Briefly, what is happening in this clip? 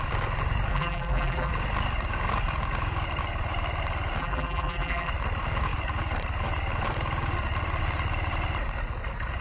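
Motorcycle engine running as the bike rides a rough, rutted dirt road, picked up by a camera mounted on the bike, with frequent knocks and rattles as it goes over bumps.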